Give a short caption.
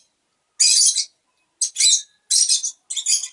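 A pair of peach-faced lovebirds chattering while mating.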